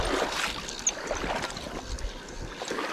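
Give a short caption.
Water splashing and sloshing in a shallow river as a hooked brown trout is played close in, with scattered clicks and knocks from handling the rod and fly reel.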